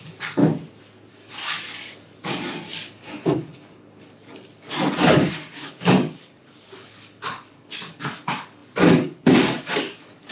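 Wooden galley flat panel scraping and knocking against the camper's wooden bulkhead as it is worked into a tight fit, in an irregular series of rubs and bumps that are loudest near the end.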